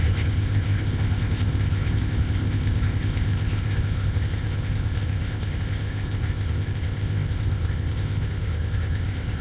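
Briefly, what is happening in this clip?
Chevrolet Silverado pickup's engine idling steadily just after a cold start, its exhaust running through long-tube headers and true dual pipes with no catalytic converters and no mufflers, giving a loud, deep rumble.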